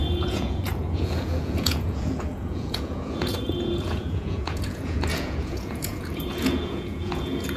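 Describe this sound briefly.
Close-up chewing of a mouthful of rice and chicken curry, with many scattered wet mouth clicks and smacks. Fingers squish and mix the soft rice on the plate.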